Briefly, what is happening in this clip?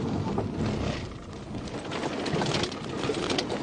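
Police car siren heard from inside the pursuing patrol car.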